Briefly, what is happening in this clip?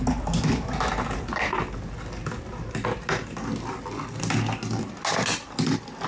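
Glass marbles clicking and rattling as a motor-driven cardboard escalator lifts them step by step and they roll and drop onto the cardboard tracks: irregular sharp clicks and knocks, some louder than others.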